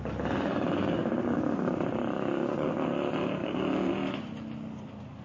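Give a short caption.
Motorcycle engine running with road noise.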